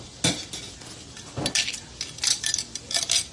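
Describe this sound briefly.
Irregular light clicks and clinks of small hard objects being handled, about a dozen spread unevenly.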